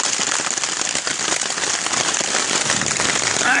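Heavy rain pattering steadily and densely on a tarp shelter, a thick hiss of close drop ticks. A man's voice starts near the end.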